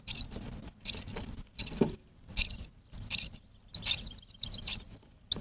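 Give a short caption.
Common starling nestlings begging for food.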